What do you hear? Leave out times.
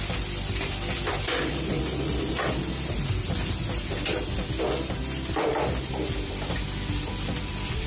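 Food sizzling steadily in a frying pan on a gas burner.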